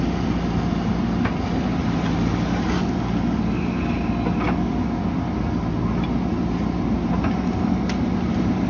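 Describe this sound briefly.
A JCB 3DX backhoe loader's diesel engine runs steadily while the backhoe arm digs and dumps soil.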